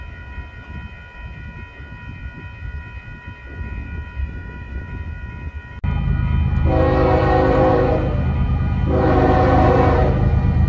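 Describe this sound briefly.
A Union Pacific freight locomotive approaching a grade crossing and sounding its multi-chime air horn: two long blasts.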